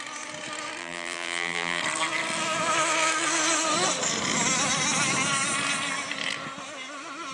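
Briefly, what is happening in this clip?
Radio-controlled racing speedboat engines running at high revs, one high-pitched drone whose pitch wavers up and down as the boats race around the course.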